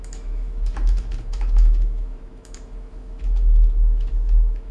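Typing on a computer keyboard: irregular bursts of keystrokes as text is entered into a form, over a steady low hum.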